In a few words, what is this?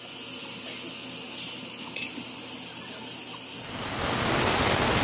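hiss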